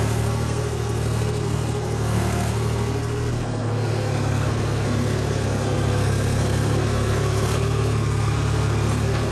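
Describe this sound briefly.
Tractor engine running steadily with a deep low hum.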